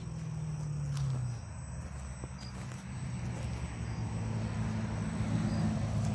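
Traxxas TRX-4 RC crawler's electric motor and geared drivetrain whirring at crawling speed as it climbs a concrete slab. The pitch eases off about a second in and picks up again from about three seconds, rising toward the end.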